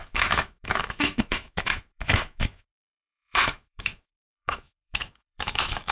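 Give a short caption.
Hard plastic parts of a DX Genesis Driver toy belt being handled and fitted together.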